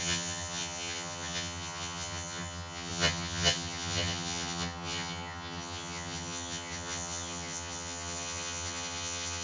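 Dry arugula seed pods and chaff rubbed by hand in a plastic colander: a dense crackling rustle as the seed is sifted through the mesh, with two sharp clicks around three seconds in.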